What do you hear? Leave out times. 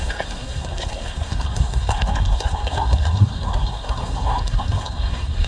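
Water poured from a plastic bottle into a small kettle.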